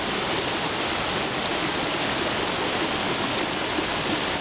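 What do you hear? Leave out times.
Waterfall rushing.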